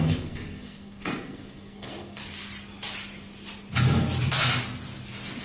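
Scattered knocks, clicks and scrapes as a wall-hung vanity cabinet and its basin are handled and fitted against a tiled wall, the loudest a thump about four seconds in followed by a scrape. A faint steady low hum runs underneath.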